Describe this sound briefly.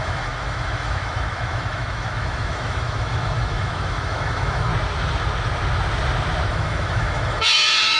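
ALCO WDM-3A diesel-electric locomotive approaching at the head of a passenger train, its engine rumble and wheel noise growing steadily louder.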